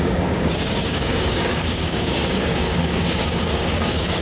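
Air-driven gravity-feed spray gun hissing as it sprays paint. The hiss cuts out briefly just after the start as the trigger is released, then comes back and holds steady.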